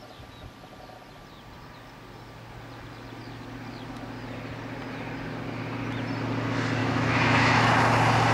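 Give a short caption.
A High Speed Train (InterCity 125) passing at speed.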